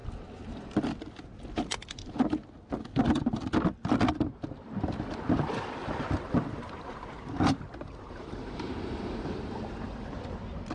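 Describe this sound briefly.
Close handling noises from a freshly caught catfish and fishing gear.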